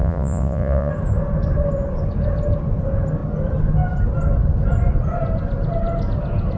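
Beagles baying, faint: a string of drawn-out, pitched yelps repeating through the whole stretch, the sound of hounds running a rabbit. Small birds chirp high above it, over a steady low rumble of wind noise.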